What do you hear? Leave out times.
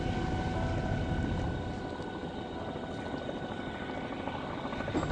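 A helicopter flying, its rotor and engine drone over the steady rush of water and wind around a moving sailboat.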